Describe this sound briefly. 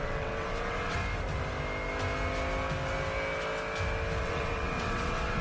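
Mercedes-AMG GT3 race car's V8 engine heard from inside the cockpit, pulling hard down a straight with its pitch climbing slowly. Sharp ticks run through it.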